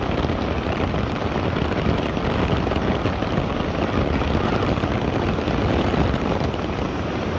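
Heavy rain falling on wet pavement and on a clear plastic umbrella: a steady, dense hiss with fine patter throughout.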